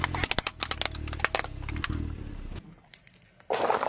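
A car tyre rolling over a plastic crocodile-dentist toy: a quick run of sharp plastic cracks and snaps over a low hum from the car, lasting about two seconds. Near the end, paper cups crumple under the tyre with a loud rustling crunch.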